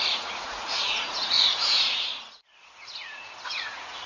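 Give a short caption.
Small birds chirping and twittering in a busy chorus over a steady outdoor hiss.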